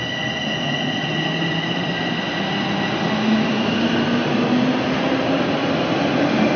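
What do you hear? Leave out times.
Bombardier Toronto Rocket subway train pulling out of the station.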